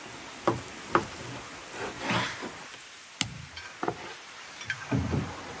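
Kitchen knife cutting raw beef on a wooden cutting board: several sharp knocks of the blade on the board and a brief slicing rasp, then a cluster of soft thuds as the cut meat pieces are handled on the board.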